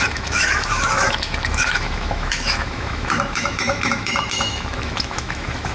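Yellow slotted plastic spatula stirring thick paneer butter masala gravy in a metal kadai, scraping through the gravy. About halfway through comes a quick run of clicks and taps of the spatula against the pan.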